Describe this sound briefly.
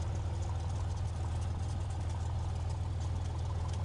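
Cessna 182's six-cylinder piston engine and propeller running steadily at low taxi power, heard from inside the cockpit as a deep, constant drone.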